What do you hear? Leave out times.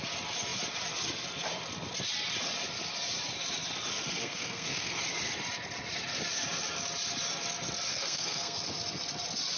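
A woodworking power tool running and cutting wood.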